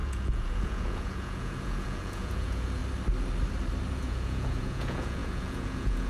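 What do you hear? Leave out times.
Steady low engine rumble of heavy vehicles or machinery, with a few brief louder knocks.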